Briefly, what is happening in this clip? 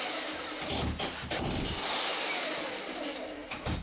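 Jackhammer with a pointed chisel bit chipping into a brick door jamb, run in several long bursts with short pauses between.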